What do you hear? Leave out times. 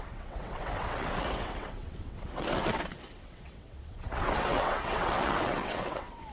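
Skis hissing and scraping over packed snow through a run of turns, each turn a swell of noise, about six in all.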